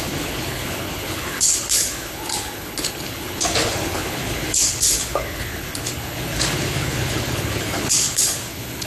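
Click-type torque wrench tightening Tata Nano cylinder head bolts, giving sharp double clicks three times and a single click as each bolt reaches its set torque.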